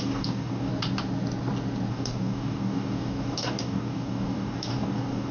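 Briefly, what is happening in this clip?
Scattered computer mouse and keyboard clicks, about ten in all, some in quick pairs, over a faint steady low hum.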